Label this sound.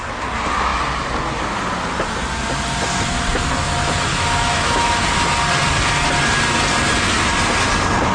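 traffic noise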